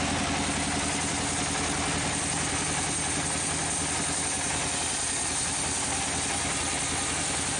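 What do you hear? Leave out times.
Band sawmill sawing lengthwise through a log: a steady machine drone from the mill's drive, with the blade's even hiss in the wood laid over it.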